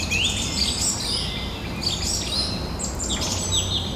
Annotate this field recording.
little pond in the forest, spring, this area is called Ton (clay), from former clay mining. evening birds, party sound, planes and cars in the distance. i remember this place to be more quiet. this memory may be wrong.